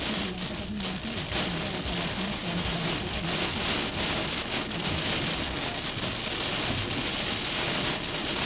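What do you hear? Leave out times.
Heavy rain pelting a car's windscreen and roof, heard from inside the car as a loud, steady, dense hiss.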